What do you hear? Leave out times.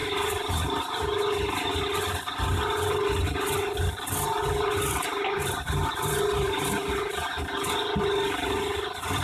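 Small laminating roller rolled back and forth over resin-wetted spread-tow carbon fabric on a board: a rough rubbing rumble in repeated strokes, with scattered low bumps.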